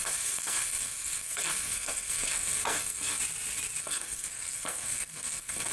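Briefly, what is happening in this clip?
Chopped garlic sizzling in hot oil in a wok, frying toward brown.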